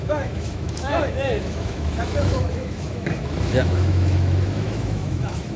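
Voices talking in the background over a low engine rumble that swells about two seconds in and again near the middle.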